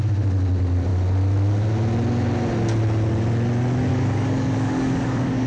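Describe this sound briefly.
Snowmobile engine running at speed.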